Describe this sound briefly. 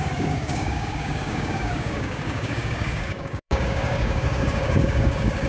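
Passenger river boat's engine running steadily.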